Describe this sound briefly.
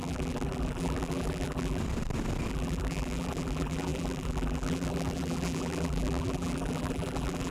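Honda VFR800 Interceptor's V4 engine running at speed under heavy wind rush on the microphone, with a steady engine note through most of the stretch.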